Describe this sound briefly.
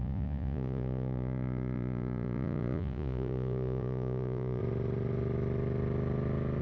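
Yamaha MT-07's 689 cc parallel-twin engine running at road speed, its pitch climbing slowly as the bike gathers speed.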